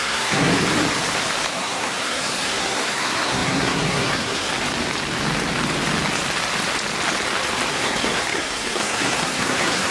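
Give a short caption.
Heavy rain falling steadily on grass, leaves and ground, a dense even hiss.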